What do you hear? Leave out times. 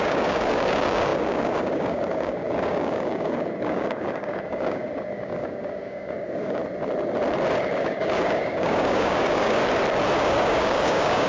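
2009 Honda Civic Si driven at speed: a loud, steady rush of engine, tyre and wind noise.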